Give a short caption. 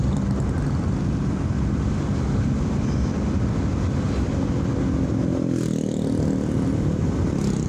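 Daihatsu Ayla's 1.0-litre three-cylinder engine and tyre noise, steady while driving, heard inside the cabin.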